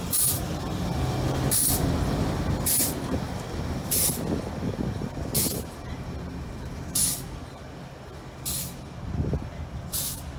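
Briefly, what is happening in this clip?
Pair of diesel shunting locomotives, an FS D245 and D146.2030, running as they pull away slowly, with a steady low engine drone.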